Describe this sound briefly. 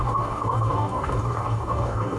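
Steady stream of running water, a trickling splash that sounds like pee.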